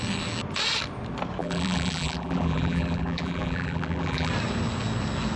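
Cordless drill-driver running in one short burst about half a second in, driving a terminal screw on a winch solenoid, followed by a few light clicks of tool and wire handling.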